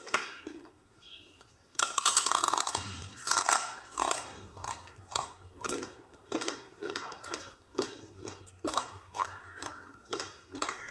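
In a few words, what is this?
clay eating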